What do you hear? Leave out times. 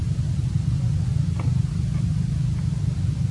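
A steady low rumble.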